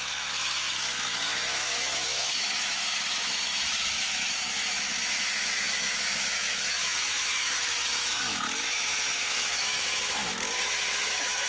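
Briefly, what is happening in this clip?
The 50 cc two-stroke engine of a small mini motocross bike running with a high, buzzing note, its pitch dipping briefly and recovering several times.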